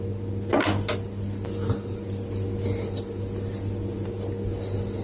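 A lump of shortcrust pie dough dropped into a metal springform pan, landing with one sharp knock about a second in. It is followed by faint handling and pressing sounds over a low steady hum.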